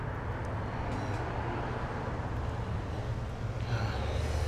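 Steady low rumble of city background noise, the hum of distant traffic.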